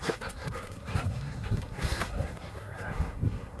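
Open-air practice-field ambience: faint distant shouting voices over a steady low rumble, with scattered faint clicks.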